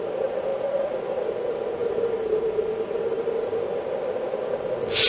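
A steady, quiet humming drone, with a short burst of hiss about five seconds in.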